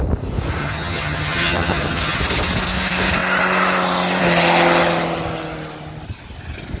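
Commer van with a Saab B234 four-cylinder engine driving past. The engine note and tyre noise build, are loudest about four and a half seconds in, then fade away as it goes by.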